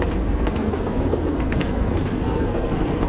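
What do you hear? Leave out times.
Long freight train of autorack cars rolling past close by: a steady rumble and clatter of wheels over the rail joints, with a steady wheel squeal that comes and goes.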